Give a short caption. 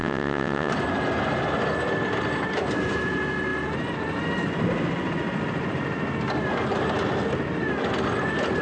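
Peterbilt 320 automated side-loader garbage truck working: the engine runs at raised revs with a whine that rises and falls as the hydraulic arm lifts and dumps a cart, with scattered clanks and knocks of the cart and arm.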